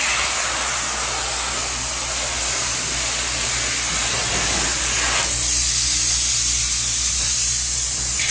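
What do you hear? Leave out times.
Spray foam gun hissing steadily as two-pound closed-cell spray foam is sprayed into the floor bays. The hiss swells and eases as the passes go, with a few brief sharp knocks over a low steady hum.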